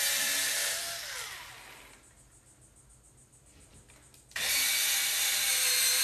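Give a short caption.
Cordless drill with a 3/16-inch bit boring up through the ceiling into a wooden roof truss, its motor giving a steady whine.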